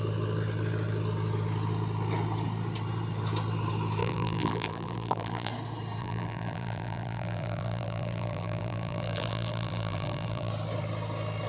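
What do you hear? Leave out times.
Diesel engines of a Swaraj 744 FE tractor and a JCB 3DX backhoe loader running steadily at low revs, with a few sharp metallic knocks.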